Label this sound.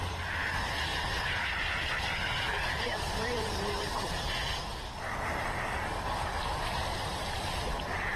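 hose water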